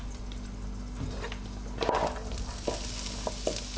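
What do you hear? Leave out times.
Chopped onions frying in oil in a frying pan, sizzling steadily, with a wooden spatula clicking and scraping against the pan as they are stirred.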